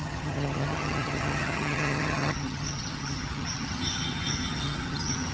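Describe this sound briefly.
Steady low rumble of a running vehicle.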